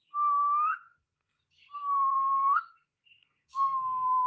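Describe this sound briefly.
Quick kissing smacks.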